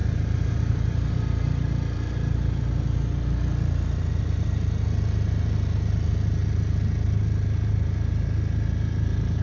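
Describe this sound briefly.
Polaris Trail Boss 325 quad's four-stroke single-cylinder engine running steadily as it is ridden along a dirt track.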